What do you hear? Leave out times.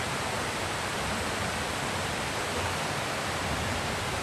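Steady rush of flowing water: an even, unbroken hiss.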